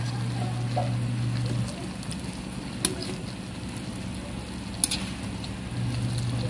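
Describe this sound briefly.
Chicken pieces sizzling and simmering in a large aluminium pan as they are stirred with a metal ladle, with a few sharp clicks of the ladle against the pan.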